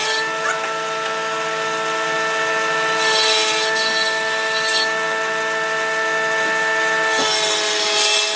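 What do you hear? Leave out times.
Table saw running with a steady whine while its blade makes repeated short cuts into a wooden block, a row of slots for a joint.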